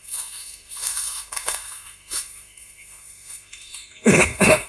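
A person coughing twice in quick succession, loud and short, about four seconds in, after faint rustling.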